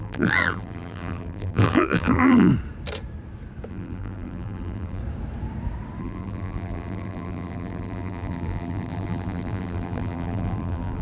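Short vocal sounds from a person close to the microphone, once about half a second in and again one and a half to two and a half seconds in, over a steady hum of distant traffic.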